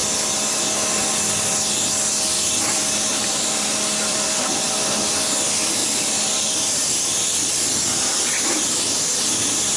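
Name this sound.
pressure washer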